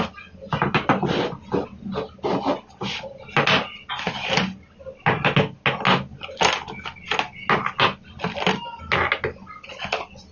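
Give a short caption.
Pale chalky stone blocks handled out of a cardboard box and set down one by one on a tabletop: irregular clacks and knocks of stone on stone and on the table, with a few stretches of cardboard rustling and scraping.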